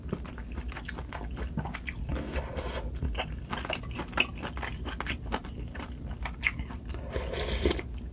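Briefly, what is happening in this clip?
Close-miked chewing and slurping of spicy sundae gukbap (blood-sausage and pork soup with rice) eaten by the spoonful: a dense run of small wet mouth clicks. A low steady hum from wind and rain runs underneath.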